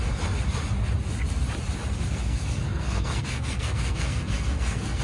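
Scratch-remover compound being rubbed by hand into scratches on a car's black paint: quiet, repeated back-and-forth rubbing strokes.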